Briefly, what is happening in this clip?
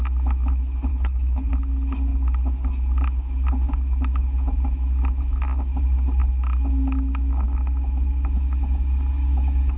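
Lifted off-road vehicle's engine running at low speed as it crawls up a rocky dirt trail, a deep steady rumble with frequent short knocks and rattles as it rolls over rocks.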